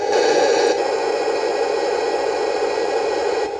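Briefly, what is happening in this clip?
Heng Long 1:16 RC M26 Pershing tank running, its plastic tracks and small gear motors rattling and scraping over gravel. The sound shifts abruptly several times from shot to shot.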